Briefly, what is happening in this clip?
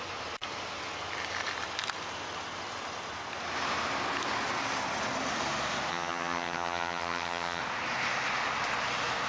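Steady rush of road traffic that swells and fades several times, over the low hum of a car engine idling close by.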